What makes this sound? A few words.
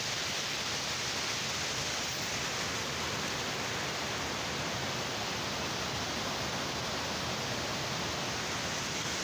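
stream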